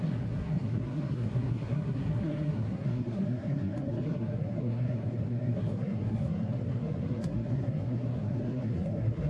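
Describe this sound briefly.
Steady cabin noise inside a Boeing 787-9 airliner in flight: a constant low rumble of airflow and engines, with a faint steady hum over it.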